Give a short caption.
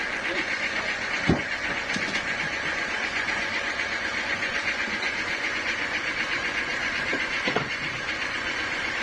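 Large teak logs being shifted by hand on a sawmill log deck.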